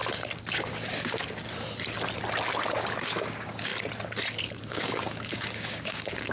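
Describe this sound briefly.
Footsteps sloshing and squelching through wet mud and shallow water, an irregular run of wet slaps and crackles.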